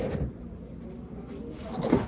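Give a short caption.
Kitchen clatter: handling and shuffling noise.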